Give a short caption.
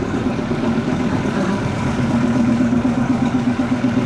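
Small forest-railway diesel locomotive's engine running steadily as the train moves slowly, with a few faint clicks.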